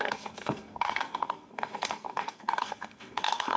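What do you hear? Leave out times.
Stiff clear plastic blister packaging being opened, with irregular crackles, clicks and snaps of the plastic coming in clusters throughout.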